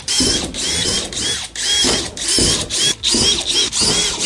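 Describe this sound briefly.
Cordless drill with a 1/4-inch bit boring holes through a composite van partition.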